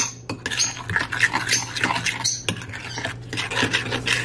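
Metal spoon stirring a wet garlic, sofrito and oil seasoning paste in a ceramic bowl. It makes a quick, irregular run of clinks and scrapes against the bowl.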